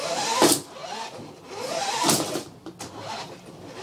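Toy remote-control car's electric motor whining up in pitch as it speeds up, twice, each run ending in a brief clatter.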